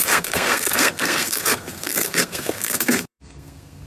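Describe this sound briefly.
Hands stretching and pressing slime.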